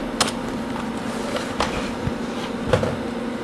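Steady machine hum with a few single computer keyboard keystrokes spaced about a second apart.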